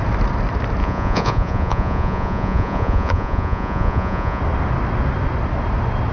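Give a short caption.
Steady low rumble of road traffic and wind noise, with a couple of light ticks.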